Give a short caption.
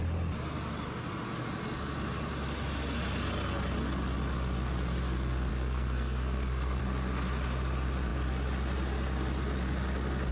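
Heavy diesel engine running steadily.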